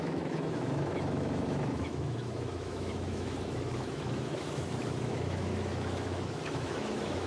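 Small boat's outboard motor running steadily, a low even hum under a hiss of water and wind.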